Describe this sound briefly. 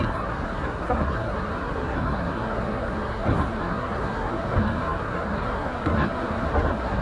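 Car driving on the road, heard through a dashcam inside the cabin.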